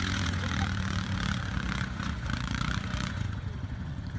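Quad (ATV) engines running under load as a quad churns through deep mud, a steady low rumble with a few knocks in the second half.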